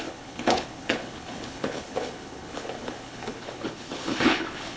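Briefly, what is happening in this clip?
Cardboard boxes and plastic packaging for computer case fans being opened and handled: irregular rustling, clicks and knocks of hard small parts.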